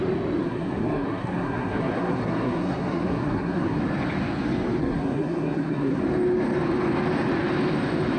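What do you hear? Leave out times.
A McDonnell Douglas MD-10-10F freighter's three General Electric CF6 turbofans running at approach power on final with the gear down: a steady jet drone with a faint thin whine, growing gradually louder as the plane draws near.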